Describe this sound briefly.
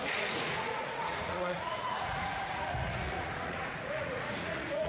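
Ice hockey game sound: a continuous hubbub of voices and calls, broken by several sharp bangs and thuds of the puck, sticks and players hitting the boards.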